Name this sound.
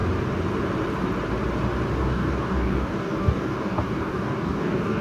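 background noise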